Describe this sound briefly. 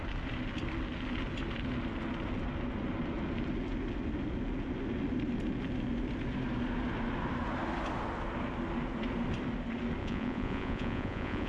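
Mountain bike on the move: steady wind and rolling noise on the bike's camera microphone.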